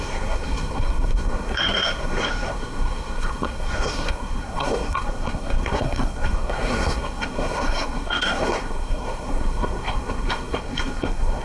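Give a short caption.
Close-miked eating sounds: wet chewing and smacking of stewed pickled Chinese cabbage (suancai) with glass noodles, many small sharp clicks, and a couple of longer slurps from the bowl.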